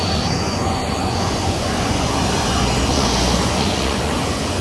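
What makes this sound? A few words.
electric train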